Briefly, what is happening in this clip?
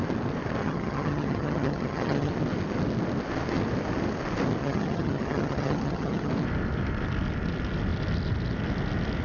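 Onboard sound of a Quanum Observer FPV plane in flight: wind rushing over the camera with the steady whine of its electric motor and propeller.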